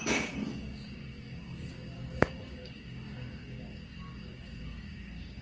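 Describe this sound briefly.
Small handling sounds as bench power-supply clip leads are fitted to a phone's battery contacts.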